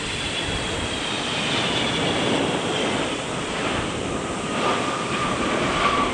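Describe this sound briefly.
Asiana Airlines Boeing 777-200ER jet airliner passing on its landing approach, its twin engines giving a steady roar with a whine that slides down in pitch as it goes by.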